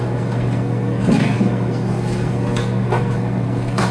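Refrigerator door being opened: a soft knock and a few light clicks, then a sharper click near the end, over a steady low hum.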